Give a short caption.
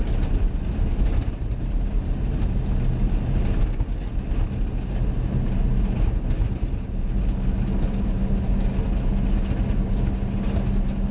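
Ford F-700 dump truck's engine running steadily under way on a gravel road, with tyre and road noise underneath.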